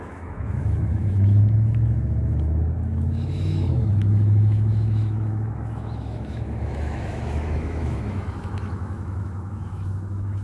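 A car or pickup truck driving past on the street: low engine and road rumble that swells about half a second in, is loudest in the first half, then eases off.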